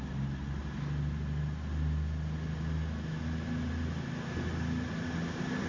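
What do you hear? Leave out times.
Virgin Voyager diesel multiple unit running slowly along the platform.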